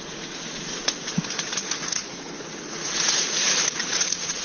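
Dry reed stalks and grass rustling and crackling as someone pushes through a reed bed on foot, with many small snaps and a louder stretch of rustling about three seconds in.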